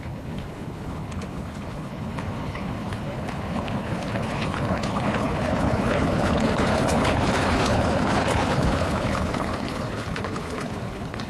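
Tyres of an electric-converted 1990 Mazda Miata rolling over a rough, gritty paved drive, with crackling grit and no engine sound. The tyre noise swells as the car comes close, loudest about six to eight seconds in, then fades as it pulls away.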